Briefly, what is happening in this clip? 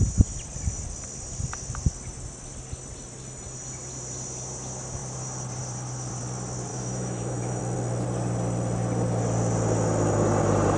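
Insects buzzing steadily in a high band.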